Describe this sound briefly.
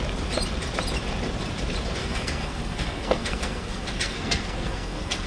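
Pickup truck towing a loaded flatbed trailer, heard from inside the cab: a steady low rumble of engine and road noise with occasional knocks and rattles.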